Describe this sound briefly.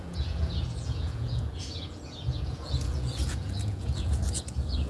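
Acerola leaves and twigs rustling and crackling close to the microphone as the phone is pushed through the bush, over a steady low rumble on the microphone.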